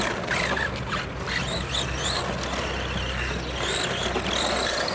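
Electric radio-controlled rally car's motor and gears whining high, the pitch rising and falling again and again as the throttle is worked.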